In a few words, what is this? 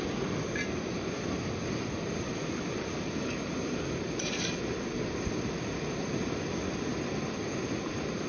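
gas stove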